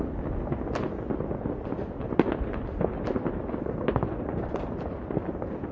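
New Year's Eve fireworks going off far and wide across a city: a continuous rumble of many rockets and firecrackers, with frequent sharp cracks and bangs, the loudest about two seconds in.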